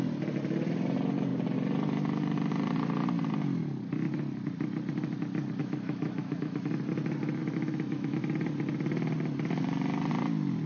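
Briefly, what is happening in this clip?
Yamaha Jupiter Z underbone's four-stroke single-cylinder engine, tuned up to 130cc for road racing, running.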